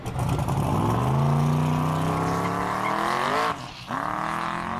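Drag car launching off the line, its engine note climbing steadily under full acceleration. The note drops abruptly at a gear change a little under four seconds in, then climbs again and fades as the car pulls away.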